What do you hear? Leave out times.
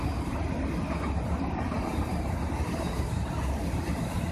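A container freight train's loaded flat wagons rolling past, the wheels on the rails making a steady low rumble.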